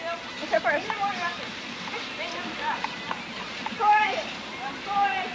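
Children's and teenagers' voices chattering and calling out, several overlapping, over a steady background hiss; one voice is louder about four seconds in.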